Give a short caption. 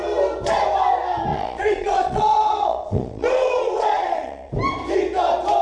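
Polynesian dance troupe shouting a chant together in short, forceful phrases, broken by several heavy thumps.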